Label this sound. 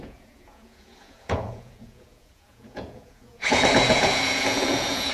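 cordless drill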